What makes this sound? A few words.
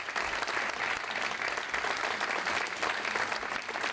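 applause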